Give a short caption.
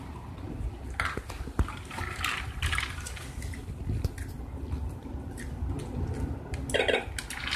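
Dog eating kibble from a food dispenser's tray, with irregular crunching and wet licking in short clusters and, later, many small clicks.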